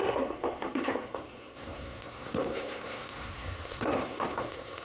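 Kimchi pancake frying in oil in a nonstick skillet with a steady sizzle, while the pan is shaken and slid on the gas-stove grate. This gives scraping knocks at the start, about two and a half seconds in, and again about four seconds in. Shaking loosens the pancake so it moves freely in the pan.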